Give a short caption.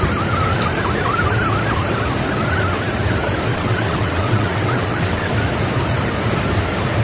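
A shallow rocky creek rushing over stones, with the faint whine of an Axial Wraith 2.2 RC crawler's electric motor wavering in pitch as the truck drives through the water.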